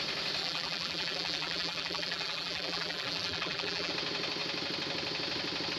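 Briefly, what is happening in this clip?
Large belt-driven band saw mill running steadily under power while a heavy wood slab is fed through the blade, its motor hum and the cutting noise unbroken throughout.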